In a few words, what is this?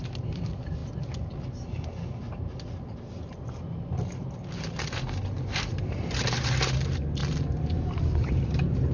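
car interior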